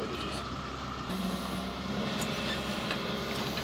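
Diesel engine of a working excavator running steadily, a low, even hum with a steady low tone that comes in about a second in.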